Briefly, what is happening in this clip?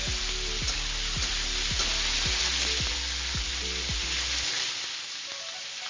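Pork pieces frying in hot oil in a wok, a steady sizzle.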